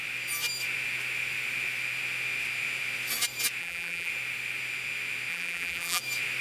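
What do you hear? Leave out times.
Table saw running with a steady high whine over a low hum, as a wooden panel is pushed upright past its blade.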